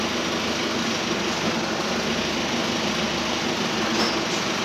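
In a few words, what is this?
tractor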